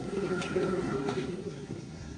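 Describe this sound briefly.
Gas wok burner running with a steady hum, while a metal ladle and spatula scrape and toss noodles in the wok.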